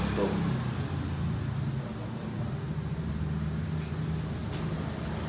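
Steady low rumble of background vehicle traffic, with a faint click about four and a half seconds in.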